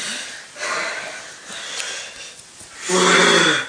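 A person breathing hard in a few heavy, breathy puffs, then a short voiced groan with a falling pitch about two and a half seconds in.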